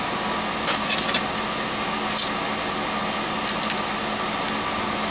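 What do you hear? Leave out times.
Steady machine hum and hiss, like a room fan or air conditioner running, with a few light clicks and ticks as hands handle wires and small metal parts on a workbench.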